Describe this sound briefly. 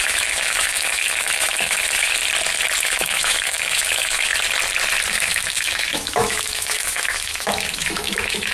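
Fresh basil leaves frying in very hot oil in a pan: a steady sizzle, loudest as the leaves go in and slowly dying down as they fry. A few light knocks of a wooden spatula against the pan.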